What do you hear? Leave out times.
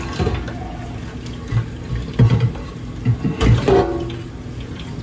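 Kitchen sink tap running while a pan is rinsed, with several sharp clanks of the pan against the sink.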